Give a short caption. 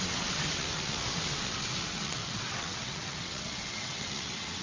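Steady road-traffic rumble and street noise, with no single event standing out.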